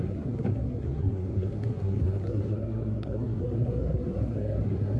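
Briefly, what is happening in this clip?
Car engine and road noise heard from inside the cabin: a steady low rumble.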